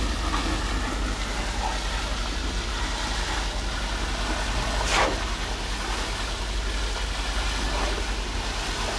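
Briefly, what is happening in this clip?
Concrete pump's engine running steadily as it pumps concrete.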